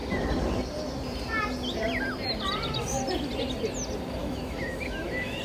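Small birds chirping repeatedly in short, quick notes over a steady murmur of crowd chatter.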